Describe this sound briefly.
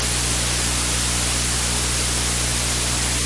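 Steady hiss like static, with a low electrical mains hum underneath and a few brief dropouts.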